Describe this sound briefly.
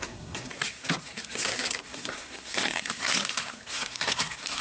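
Padded and plastic mailing envelopes crinkling and rustling as they are pushed one after another through a metal mailbox slot, with irregular sharp crackles and taps.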